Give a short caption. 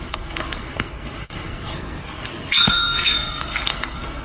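Small green push-down call bell pressed by a kitten's paw.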